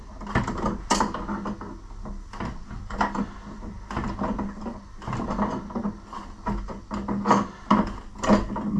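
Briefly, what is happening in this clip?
Irregular clicks and knocks of a spanner and metal fittings as the return pipe's nut is done up onto the boiler pump.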